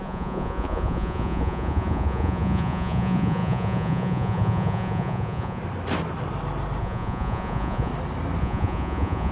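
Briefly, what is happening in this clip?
Semi-truck's diesel engine heard from inside the cab, pulling away and accelerating through the gears.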